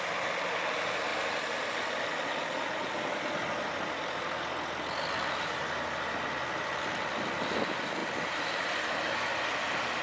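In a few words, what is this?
tractor engine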